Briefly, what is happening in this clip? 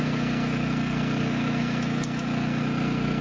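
A small engine running at a steady speed, a constant drone with no change in pitch.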